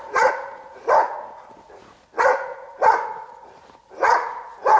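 Hunting dog barking at a sable it has treed high up: seven sharp barks at uneven intervals of about half a second to a second, each dying away in an echo.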